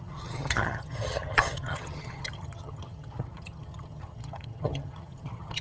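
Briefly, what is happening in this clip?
A person chewing and biting pork, close-miked.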